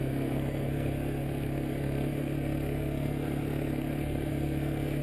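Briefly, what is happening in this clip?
ATV engine running steadily under way.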